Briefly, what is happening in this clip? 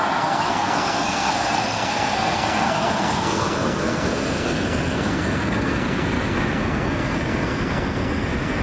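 Airliner's engines running loud and steady at close range.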